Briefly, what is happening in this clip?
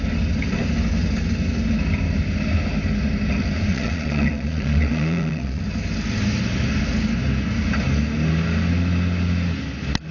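Enduro race car's engine heard from inside the stripped cockpit, running loud under throttle, its pitch rising and falling several times as the driver gets on and off the gas.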